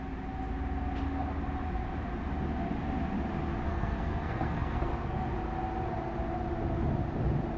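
A steady, distant low rumble with a faint constant hum, swelling a little in the middle.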